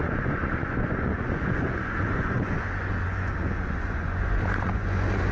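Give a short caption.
Renault Mégane RS 250 Cup's turbocharged four-cylinder engine pulling on track.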